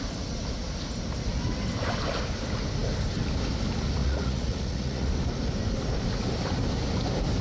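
Steady wind rumble on the microphone, with faint splashing and lapping from a swimmer moving through pool water.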